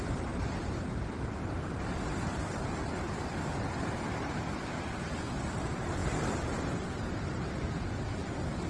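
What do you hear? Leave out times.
Ocean surf breaking on a sandy beach.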